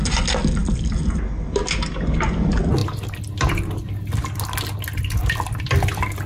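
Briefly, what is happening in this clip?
Chicken wings being parboiled: water splashing and sloshing in a stainless steel pot as the raw wings are lowered in and stirred with a plastic slotted spoon, with irregular short clicks and splashes.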